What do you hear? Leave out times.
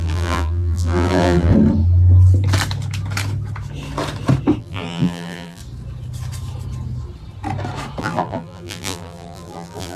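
Trading cards and plastic-wrapped card packs being handled on a table: rustling, sliding and light taps.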